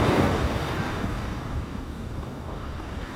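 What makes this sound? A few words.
sea waves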